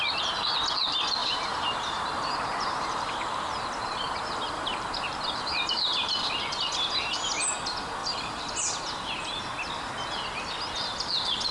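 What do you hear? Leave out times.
Several songbirds singing in spruce woodland.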